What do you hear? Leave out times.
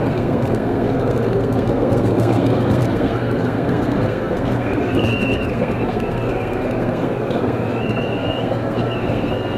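Steady road and engine noise of a car cruising at freeway speed, recorded on a camera microphone.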